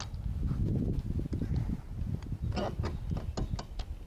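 A spincast fishing reel being cranked to retrieve line, giving faint, irregular clicks over a low rumble of handling on the microphone.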